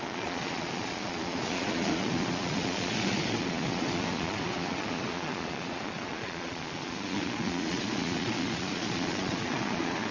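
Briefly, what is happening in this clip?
Heavy surf on a rough sea breaking and washing up the beach: a continuous rush of white water that swells as each wave crashes.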